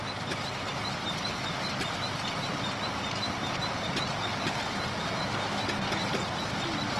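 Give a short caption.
Threshing machine running steadily at work, its drum and shakers giving an even mechanical clatter with a light, regular ticking.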